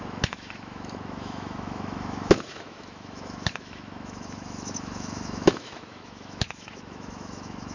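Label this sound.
fireworks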